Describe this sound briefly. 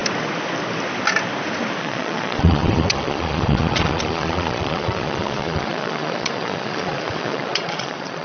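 Shallow rocky stream running steadily, with sharp clicks of a knife striking a stone as the tails are chopped off river snails.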